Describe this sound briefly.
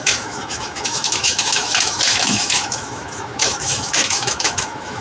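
Small handheld metal mesh sieve being shaken and tapped over a bowl, sifting flour with baking powder.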